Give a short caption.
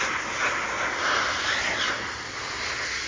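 Forced-air dog grooming dryer blowing through its hose nozzle into a Samoyed puppy's thick coat on the legs and hindquarters.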